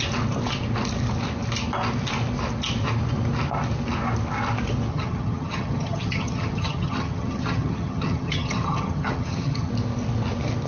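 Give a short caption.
Close-up eating sounds: chewing and biting of bibimbap, with small mouth clicks throughout. A few louder short knocks of utensils against the bowls, about three, stand out.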